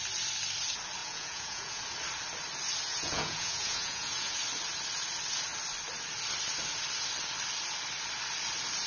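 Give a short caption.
Chopped onions, tomatoes and chillies sizzling as they sauté in a clay pot, stirred with a wooden spatula.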